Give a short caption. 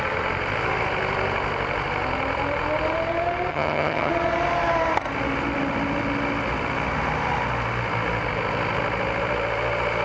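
Sport motorcycle engines idling.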